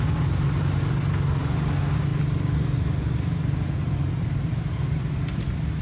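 Steady low engine rumble, with a couple of sharp clicks about five seconds in.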